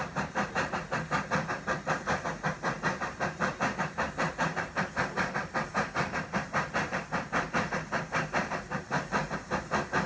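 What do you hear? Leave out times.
1901 NA class 2-6-2 narrow-gauge steam tank locomotive working steadily under way.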